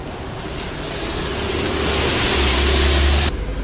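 A car approaching and passing close by on the road. Its rush grows louder for a couple of seconds, then cuts off suddenly about three and a half seconds in.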